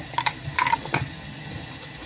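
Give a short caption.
Hotpoint Ariston front-loading washing machine drum spinning a load of wet stuffed toys in the early, slower stage of its final spin, with a faint steady hum and scattered irregular knocks and clicks.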